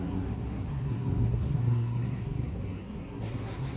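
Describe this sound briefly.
Gas welding torch flame burning steadily against the fuel tank with a low rumbling hiss.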